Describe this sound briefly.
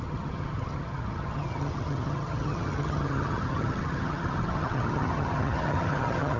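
Road traffic: a steady low rumble that slowly grows louder.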